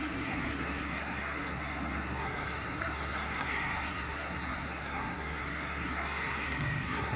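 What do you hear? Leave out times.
New Holland T6050 tractor's diesel engine running steadily under load while pulling a four-furrow Kverneland plough.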